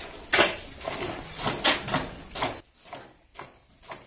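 Cow being milked by hand: jets of milk squirting into a plastic bucket partly full of milk, a quick uneven run of spurts about two or three a second, growing fainter after about three seconds.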